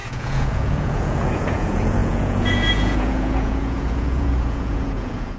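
A loud motor-vehicle engine running steadily, with a short higher-pitched tone about two and a half seconds in. It starts suddenly just after the beginning and cuts off abruptly at the end.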